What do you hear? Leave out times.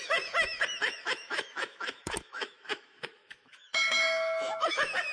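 Several runs of loud laughter, each a quick string of ha-ha pulses that fades out, broken off sharply between runs.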